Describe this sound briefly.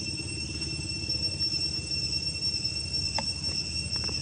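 Steady, high-pitched drone of insects, over a low rumble.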